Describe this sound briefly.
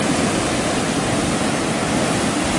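Steady rushing noise of sea surf and wind blowing over the microphone, with small gusty low rumbles.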